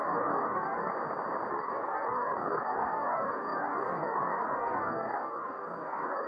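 Steady, muffled rushing noise with no clear high end that swells slightly, on an old 1951 radio transcription recording.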